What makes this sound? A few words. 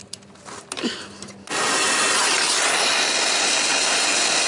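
hiss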